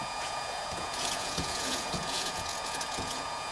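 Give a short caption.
Metal clicks and knocks from a chuck key and tools on a mini lathe chuck over a steady whirring.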